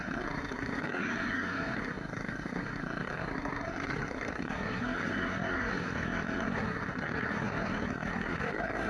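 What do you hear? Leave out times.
Off-road motorcycle engine running under way, its pitch repeatedly rising and falling with the throttle.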